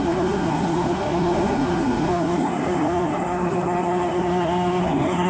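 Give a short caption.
Rice thresher running at full speed while being fed with cut paddy, a steady droning hum from its drum and drive.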